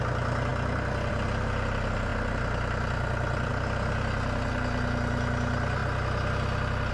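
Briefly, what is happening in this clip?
John Deere compact tractor's diesel engine running steadily at an even speed, heard from the driver's seat.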